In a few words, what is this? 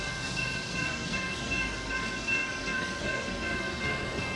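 freight train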